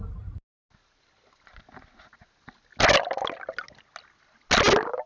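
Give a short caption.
Steady low rumble of wind and sea around a small open fishing boat at sea, with small knocks. After a sudden cut it turns into the muffled sound of an underwater camera.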